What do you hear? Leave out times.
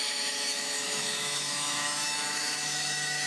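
Corded electric angle grinder grinding a 1/4-inch steel bolt down flush with a galvanized metal wall: a steady motor whine over the harsh grind of the disc on metal. The sound dips briefly several times as the disc eases off the bolt and bites again.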